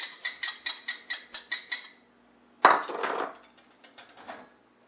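A wire whisk tapping rapidly against the rim of a cup, about six clicks a second with a light metallic ring, as whisked egg white is knocked out into the mixing bowl. The tapping stops about two seconds in, followed by one louder clatter and a few faint knocks as the utensils are set down.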